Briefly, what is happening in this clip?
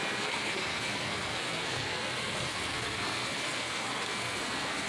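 Heavy tropical-storm downpour on flooded ground: a steady, loud hiss of rain.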